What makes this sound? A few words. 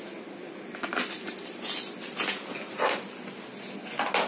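handling noise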